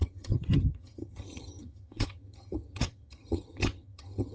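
Hand-worked carburetor slide on an Arctic Cat quad's freshly rebuilt carburetor: a series of irregular sharp clicks as the slide is pushed up and let drop back, testing that it moves freely, with a duller bump about half a second in.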